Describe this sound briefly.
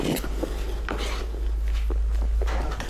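Close-miked eating sounds from spoonfuls of a soft cream-glazed cake with tapioca pearls: wet chewing and slurping, with scattered sharp clicks as the spoon goes in and out of the mouth. A steady low hum runs underneath.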